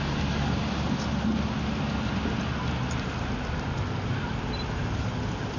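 Steady low rumble of street traffic with a constant low engine hum.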